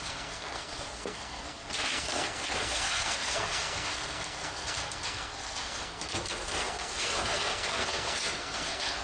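Newspapers dropping down a tall trash chute: a rushing, rattling noise with loud surges about two seconds in and again around six to eight seconds in.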